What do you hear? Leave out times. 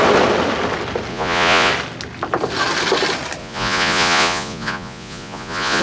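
A deep layer of drying chestnuts shifting and clattering as someone moves through it, in several rustling surges with a few sharp clicks.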